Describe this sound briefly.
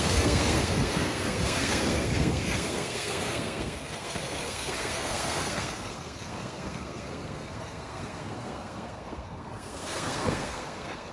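Wind buffeting the microphone over the rush of sea water past the hull of a motor yacht under way on calm sea.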